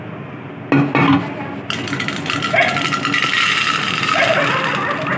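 Whole masoor lentils pouring from a bowl into a steel pot, a steady rattling patter of hard grains on metal, after two sharp knocks about a second in.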